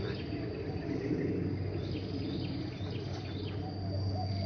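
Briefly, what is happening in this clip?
Outdoor ambience.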